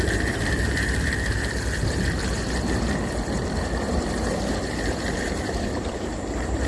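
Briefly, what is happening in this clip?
Spinning fishing reel being cranked as a hooked fish is reeled in, over a steady chirring of crickets.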